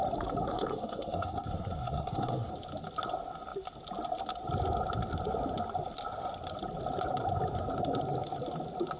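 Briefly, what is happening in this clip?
Underwater sound picked up by a diver's camera: a steady mechanical drone of several even tones.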